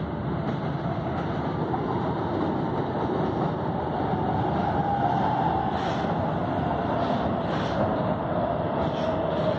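São Paulo Metro fleet K train arriving along the platform, its running noise growing louder as it comes close. A whine from the train slowly drops in pitch as it brakes into the station, with a few clicks from the wheels near the end.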